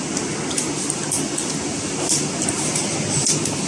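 Soft handling and a few faint, scattered ticks as hands press a temporary tattoo paper down onto a forearm, over quiet room tone.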